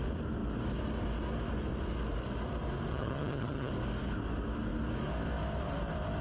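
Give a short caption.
A non-wing 410 sprint car's V8 engine at racing speed, heard on board from the cockpit. Its pitch rises and falls as the throttle comes on and off through the corners.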